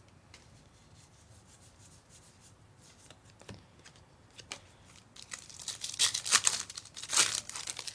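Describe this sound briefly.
Foil trading-card pack wrappers crinkling and tearing open in two short spells.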